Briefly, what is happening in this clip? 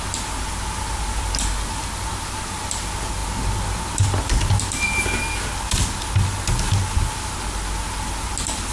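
Computer keyboard being typed on: sparse key clicks in short, irregular clusters, over a faint steady low hum.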